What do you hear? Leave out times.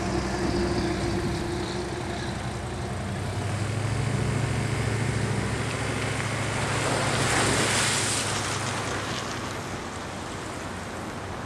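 Volkswagen sedan's engine running and pulling the empty boat trailer up the launch ramp.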